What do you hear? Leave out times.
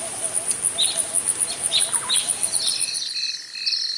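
Natural ambience of insects and birds.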